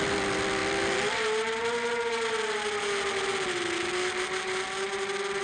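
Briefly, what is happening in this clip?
QAV250 quadcopter's four Sunnysky 2300KV brushless motors spinning 5x4 props, heard from the onboard camera.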